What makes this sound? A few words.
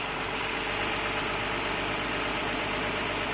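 diesel engine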